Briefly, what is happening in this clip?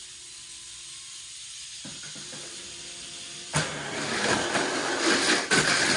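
Two Tamiya Mini 4WD cars racing around a plastic multi-lane track: a dense whir of small electric motors and gears with constant rattling and clicking of rollers and chassis against the track walls.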